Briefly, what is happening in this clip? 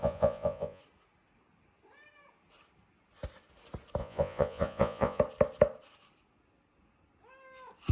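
Siberian cats vocalising.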